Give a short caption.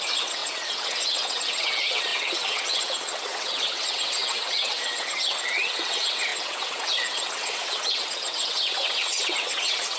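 Small wild birds chirping and singing in a continuous woodland chorus of high, quick chirps.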